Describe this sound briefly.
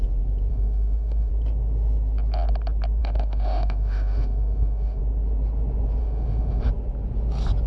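Steady low rumble of a running road vehicle, with scattered light clicks and knocks.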